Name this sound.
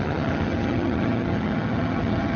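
diesel train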